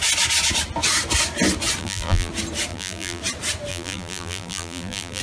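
Chip brush loaded with glaze scrubbing back and forth on a raw wooden board: faint, rapid bristle strokes, about five or six a second at first, growing fainter in the second half.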